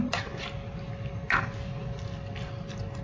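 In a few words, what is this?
ladle and pan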